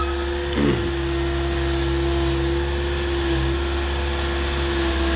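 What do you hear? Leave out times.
Skid loader engine running steadily as the machine creeps down a steep muddy slope.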